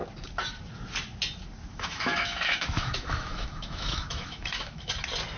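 Scattered light metal clinks and knocks of small hardware being handled: bolts, washers, lock washers and nuts.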